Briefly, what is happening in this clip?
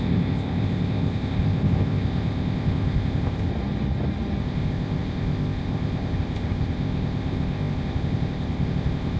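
Steady cabin noise inside an Embraer E175LR regional jet during pushback from the gate: a constant rush of air with a steady low hum and a few faint held tones.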